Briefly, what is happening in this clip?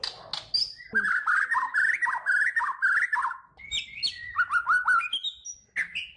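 White-rumped shama (murai batu) of the Kalimantan type singing nonstop, phrase after phrase with only short pauses. Clear rising and falling whistles alternate with fast runs of repeated rattling notes.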